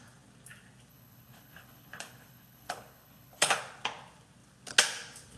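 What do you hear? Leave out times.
Kitchen handling sounds: several sharp, separate clicks and knocks as bottles and cookware are picked up and set down on a counter and stove.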